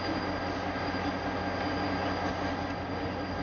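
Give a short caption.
Steady mechanical hum of a Talgo passenger train heard up close: a constant low drone with several unchanging tones and a faint high whine, with no wheel clicks or rhythm.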